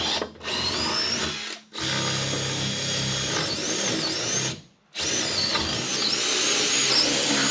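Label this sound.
cordless drill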